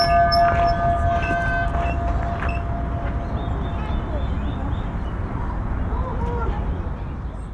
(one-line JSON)
{"title": "Maribor, Piramida - bell", "date": "2012-05-27 12:25:00", "description": "at Piramida, the little chapel on top of the hill, people frequently ring the bell when they arrive.", "latitude": "46.57", "longitude": "15.65", "altitude": "373", "timezone": "Europe/Ljubljana"}